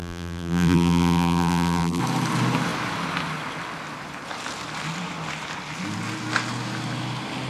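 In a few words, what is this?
car engine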